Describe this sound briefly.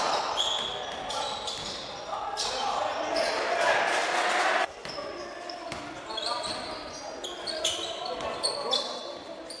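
Basketball game in a large sports hall: a ball bouncing, sneakers squeaking on the wooden court, and players calling out.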